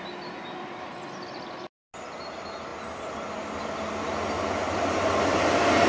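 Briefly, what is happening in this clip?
A red regional electric multiple unit running away.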